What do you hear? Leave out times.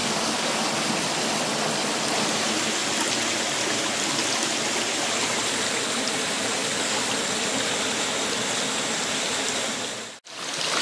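A small rocky stream running, a steady rushing of water.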